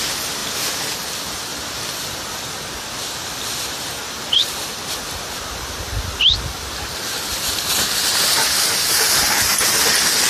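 A bird gives two short rising chirps about two seconds apart, over faint rustling of tall grass that grows louder in the last few seconds.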